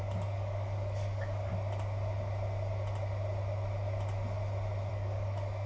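Computer mouse clicking several times at irregular intervals, faint against a steady low hum.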